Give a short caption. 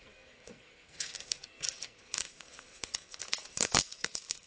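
A paper baseball card pack wrapper being torn open by hand.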